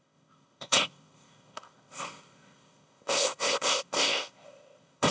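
A woman's single sharp burst of breath about half a second in, then short hard blows of her nose into a tissue, three in a row and then two more near the end, from sinus congestion.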